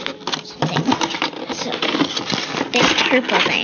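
Cardboard toy box and its packaging handled at a table: irregular rustling, crinkling and light clicks and taps, with a louder rustle about three seconds in.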